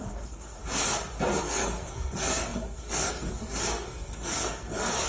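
Hand-milking a draft mare: squirts of milk hissing into a small plastic container, one after another at about two a second.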